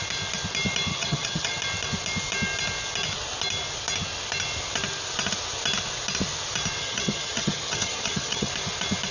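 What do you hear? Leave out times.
Besan batter dropping through a perforated ladle into hot oil in a kadai: a steady frying sizzle with a fast run of sharp clicks and pops.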